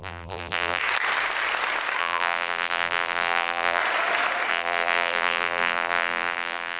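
Large audience applauding: a few scattered claps come in over the dying end of a piano chord, swelling to full, steady applause about half a second in, then fading out quickly near the end.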